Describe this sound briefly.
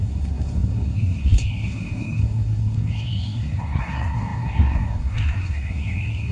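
Birds calling, a string of short high calls one after another, over a steady low rumble.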